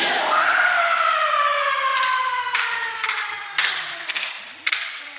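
Kendo kiai: after a sharp strike at the start, a fighter's long drawn-out shout that slowly falls in pitch over about four seconds. Several sharp knocks sound through the middle and end.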